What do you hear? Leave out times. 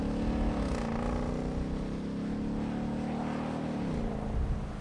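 Nissan Y62 Patrol's 5.6-litre V8 accelerating hard through the gears, its exhaust note climbing in pitch and dropping back at each upshift, over several runs. The first runs are through the standard exhaust with its large factory muffler. The later ones have the muffler cut out, leaving just the resonator.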